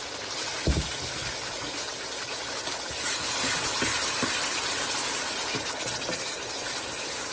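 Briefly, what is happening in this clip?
Loud sizzling of a wet ground paste of cashew, ginger and tomato hitting hot oil with fried whole spices in a kadai; it starts suddenly and slowly eases.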